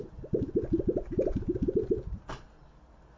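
Mionix Propus 380 mouse mat being bent by hand, giving a quick run of bubbly popping sounds for about two and a half seconds, then a single click.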